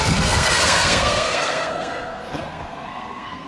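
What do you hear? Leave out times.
Radio-controlled T-45 model jet making two passes. Each pass is a loud jet whine that falls in pitch as the plane goes by.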